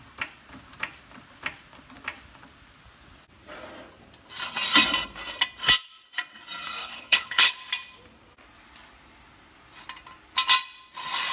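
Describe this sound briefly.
Handling a steel floor jack under a car.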